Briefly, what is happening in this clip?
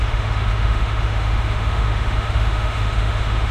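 Diesel train engine idling steadily at the station: a low, even rumble.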